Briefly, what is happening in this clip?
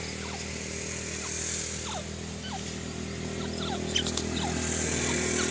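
A motor engine runs steadily as a low hum.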